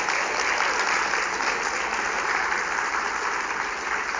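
Congregation applauding, a steady dense clapping that holds at full strength.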